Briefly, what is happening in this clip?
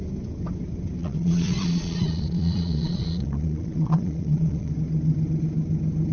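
A car's engine and road noise heard from inside the cabin while driving: a steady low hum.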